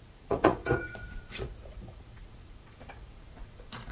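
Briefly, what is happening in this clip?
Handling clinks and knocks as the lid is pulled off a blender jar and a drinking glass is set down on a stone counter: a string of separate knocks.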